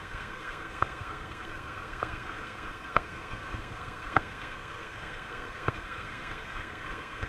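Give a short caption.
Fat bike rolling along asphalt: a steady hum from the wide knobby tyres over low wind rumble on the microphone.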